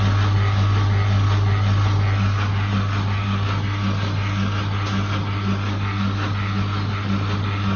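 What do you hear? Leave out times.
Bendix BIW 103W washing machine's drain pump humming steadily as it empties the drum, a weird noise that the owner puts down to a filter he doesn't think has ever been cleaned.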